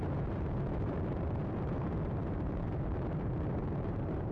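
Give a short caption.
Space Shuttle Atlantis's solid rocket boosters and three main engines running during ascent: a steady, deep, continuous noise of rocket exhaust.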